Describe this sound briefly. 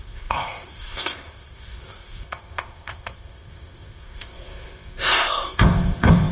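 Metal hardware knocking and clicking as a shock skid and its bolt are worked into place by hand at a truck's lower shock mount: two quick runs of about four sharp knocks, with small clicks between.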